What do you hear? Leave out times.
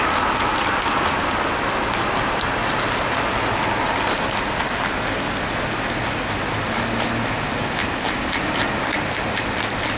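Rabbit chewing carrot leaves: a long run of small, crisp, irregular crunching clicks as its teeth work through the stems and leaves.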